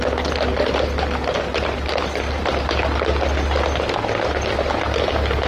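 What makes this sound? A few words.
horse hooves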